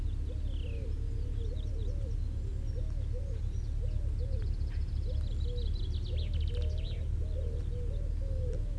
Luttons, UK - mole ... above ground ...
Mole ... above ground ... just a chance encounter ... parabolic ...
12 June 2014, 06:02